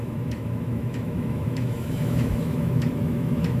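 A 2500 W pure sine wave inverter humming steadily under a load of about 1900 W from an electric kettle, with a few faint ticks.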